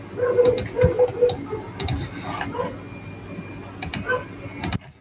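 Several light computer mouse clicks at irregular intervals, over a faint background hiss that cuts out suddenly about four and a half seconds in.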